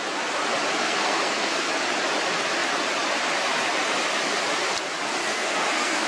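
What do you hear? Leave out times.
Steady rush of floodwater flowing.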